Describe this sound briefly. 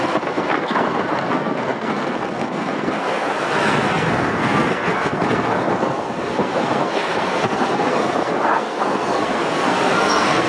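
Heavy wind buffeting the microphone, mixed with the steady roar of a Virgin Atlantic Boeing 787's jet engines at takeoff power as the airliner rolls and climbs out.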